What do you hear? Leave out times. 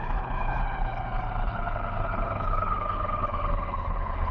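Vaterra Glamis Uno RC buggy driving on asphalt.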